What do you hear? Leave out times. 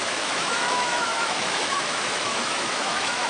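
Muddy floodwater of a river in flash flood rushing past steadily.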